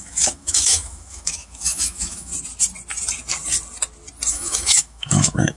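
Pokémon trading cards being handled, sliding and rubbing against one another, in a string of short rustles and clicks with one sharp snap about a second in.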